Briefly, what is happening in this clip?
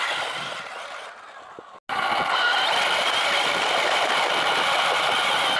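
Kyosho Inferno VE electric RC buggy driving over grass.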